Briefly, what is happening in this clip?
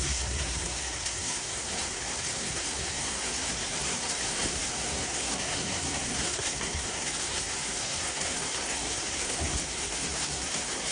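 Heavy thunderstorm rain falling steadily, with low rumbles of thunder swelling up a few times.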